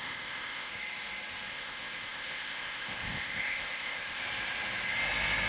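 Belt sander running with a piece of rosewood pressed against the moving abrasive belt: a steady grinding hiss over the whir of the machine, shaping the walking-stick handle.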